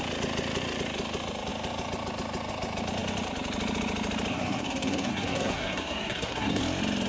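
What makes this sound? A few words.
dirt bike engine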